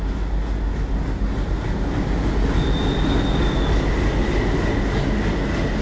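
Diesel locomotive rolling slowly past close by with its train, a loud steady rumble that swells as it passes. A thin high squeal comes in briefly about halfway, and a fainter one follows.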